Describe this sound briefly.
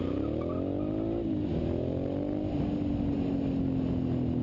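Motorcycle engine running under heavy wind rush on the rider's microphone.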